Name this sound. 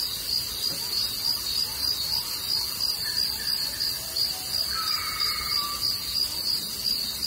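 insects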